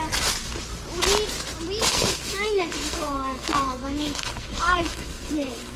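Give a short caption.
Footsteps of people walking outdoors, in a steady run of soft steps, with quiet talking in the background.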